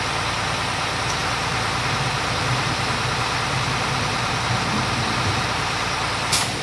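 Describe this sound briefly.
Isuzu Forward garbage compactor truck's diesel engine idling steadily.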